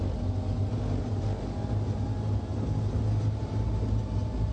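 Hägglunds tracked vehicle driving, heard from inside its cab: the turbocharged pre-chamber diesel runs steadily under way with a deep drone, along with the rumble of the tracks and a faint steady whine.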